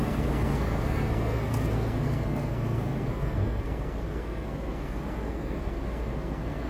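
Jeep Wrangler's V6 engine running at low speed, heard from inside the cab as a steady low drone; the engine note eases and drops a little about three seconds in.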